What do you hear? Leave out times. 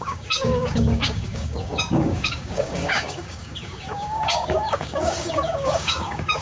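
Flock of hens and roosters clucking as they forage.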